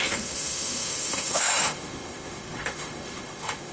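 Metal dental instruments clicking and clinking against each other a few times, with a brief loud hiss of about a third of a second partway through.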